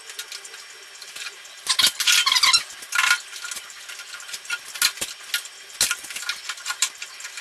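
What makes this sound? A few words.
cordless drill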